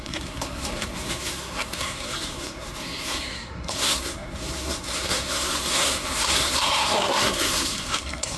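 Cats eating dry kibble from the pavement: scattered small crunches, clicks and scrapes. A louder sound rises about six and a half seconds in and fades within a second.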